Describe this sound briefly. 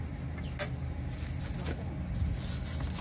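Cooking clatter: a metal spatula and utensils knocking against a wok and dishes in scattered short clicks.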